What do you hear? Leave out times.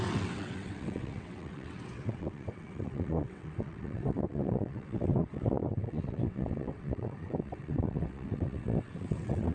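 A moving road vehicle's engine running steadily along a road.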